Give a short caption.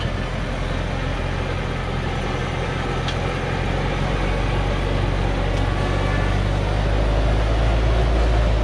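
Hoa Mai diesel cargo truck loaded with acacia logs crawling down a steep dirt hillside track, its engine running steadily at low speed and growing louder as it nears and passes close by.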